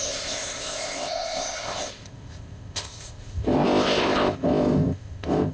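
Cordless electric precision screwdriver motor whining for about two seconds, its pitch creeping slightly upward as it backs out a Phillips screw from the router's case. Then a louder scraping rub as the case is turned on the table, and two shorter rubs near the end.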